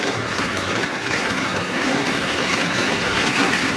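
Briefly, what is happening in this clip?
Model railway trains running past along the layout's track: a steady rattling running noise of small wheels and motors.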